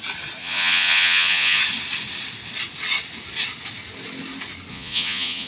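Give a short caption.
Water from a hose sprayer hissing and splashing onto plastic trays of plants and moss.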